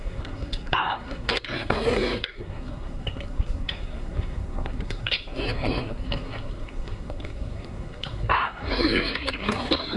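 Close-up eating sounds: wet chewing and biting into a large slab of chili-coated pork belly, with lots of small mouth clicks and louder bites or mouthfuls about one, five and eight seconds in.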